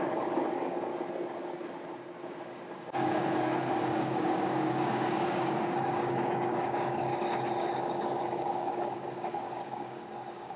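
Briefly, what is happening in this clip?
Houfek three-head conveyor machine running steadily, a loud machine noise with a constant hum tone from its motors and moving feed belt as oak boards pass under the heads. The sound fades and returns abruptly several times.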